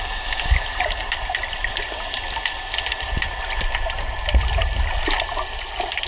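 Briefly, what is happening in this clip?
Underwater sound picked up by a submerged camera: a steady hiss and low rumble of moving water, with many scattered sharp clicks and crackles, and a few dull thumps.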